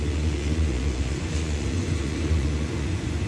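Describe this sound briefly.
Express train drawing into the platform behind a Hitachi diesel-electric locomotive.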